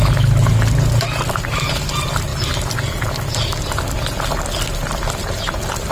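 Pot of soup bubbling at a boil, with faint clinks from a metal spoon stirring it. A low hum underneath cuts off abruptly with a click about half a second in.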